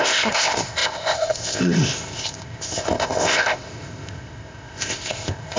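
Paper and card being handled and slid about on a craft table: rustling and scraping in a few short bursts, with light knocks.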